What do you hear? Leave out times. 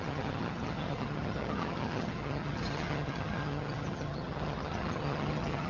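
Single-deck diesel city bus running and pulling away.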